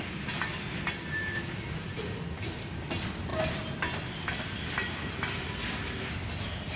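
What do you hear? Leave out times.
Freight train's covered hopper cars rolling past at close range: a steady rumble of steel wheels on rail with a constant clatter of clicks and knocks.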